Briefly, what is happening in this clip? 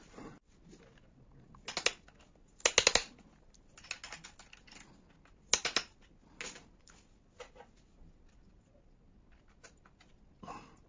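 Sharp clicks and knocks of metal carving tools and a rotary-tool handpiece being handled, a few of them loud.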